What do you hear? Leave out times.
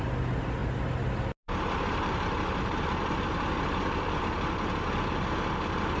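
Fire trucks' diesel engines running steadily.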